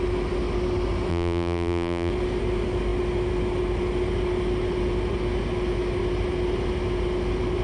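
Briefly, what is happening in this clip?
A small river tanker's diesel engine droning steadily underway, with one strong steady hum note over a rushing noise of wind and water.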